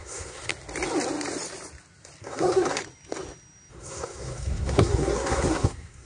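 RC scale crawler truck's electric motor and gearbox whining in bursts as it is throttled on and off, its pitch wavering as the truck climbs through tall grass.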